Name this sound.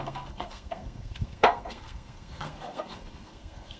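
scraping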